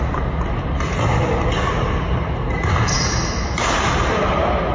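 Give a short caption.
Badminton rally.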